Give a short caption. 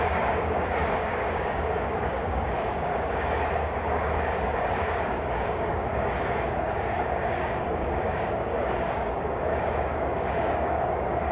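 MARTA heavy-rail car running at speed, heard from inside the car: a steady rumble of wheels and motors, with faint regular clicks of the wheels over rail joints.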